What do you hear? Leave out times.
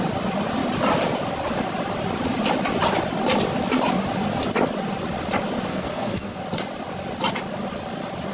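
Kitchen scissors snipping through giant freshwater prawn shells and clicking against a stainless steel sink, many sharp irregular clicks over a steady background hum.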